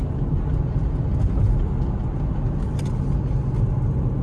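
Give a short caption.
Porsche Cayenne Turbo's twin-turbo V8 with factory sports exhaust, heard from inside the cabin while driving, over a steady tyre and road rumble.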